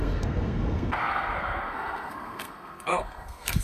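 Low road and engine rumble inside a moving car's cabin, which cuts off abruptly about a second in. A fainter rushing hiss follows and fades away.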